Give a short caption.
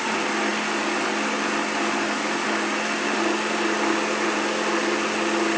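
High-powered Vitamix blender motor running steadily as it purees roasted pumpkin, with a constant hum.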